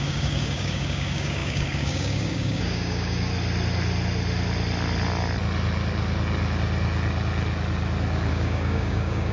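Light-aircraft piston engines and propellers running at low power as small planes taxi, a steady low hum. The sound changes suddenly about two and a half and five seconds in, as one aircraft gives way to another.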